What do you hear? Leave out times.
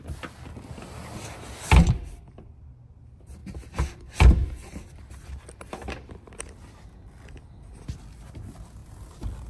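Four dull thumps, with rustling between them, from a car's doors and from handling inside the car.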